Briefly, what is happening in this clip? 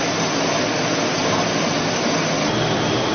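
Shower running: water spraying from the showerhead onto the tub surround in a steady hiss.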